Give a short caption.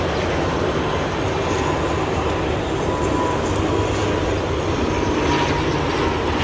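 Twin turboprop engines of an ATR 72-500 airliner on landing: a steady whine over propeller drone and rushing noise.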